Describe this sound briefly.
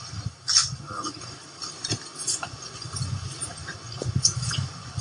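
Footsteps of a small group walking on hard paving, heard as irregular clicks and taps over a low rumble of wind and handling on the microphone.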